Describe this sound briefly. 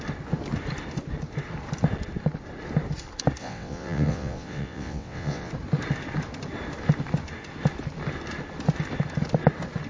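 Ride noise from a bicycle-mounted camera rolling over rough, cracked asphalt: a steady rumble with rapid, irregular knocking and rattling from road vibration, mixed with wind.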